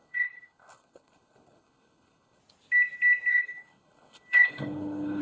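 LG convection microwave's keypad beeping as the cooking time is entered: one beep, then a quick triple beep, then one more. About four and a half seconds in, the oven starts a cooking cycle and runs with a steady hum.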